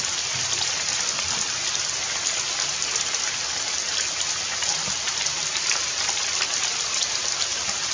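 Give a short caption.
Steady rain falling, a dense even hiss with many individual drops ticking on surfaces.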